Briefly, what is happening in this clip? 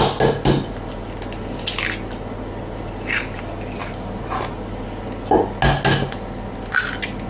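Hen's eggs cracked one after another into a glass bowl.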